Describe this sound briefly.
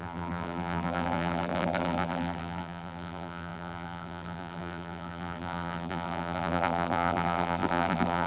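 Kubota M5040 tractor's diesel engine working under load as it drags a disc plough through wet paddy mud.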